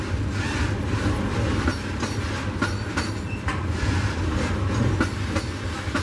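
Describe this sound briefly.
Loaded freight wagons carrying eucalyptus logs rolling steadily past on the rails: a continuous low rumble with the rhythmic clatter of wheels over the track, and a few brief high squeals from the wheels.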